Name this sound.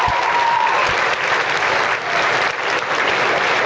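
applause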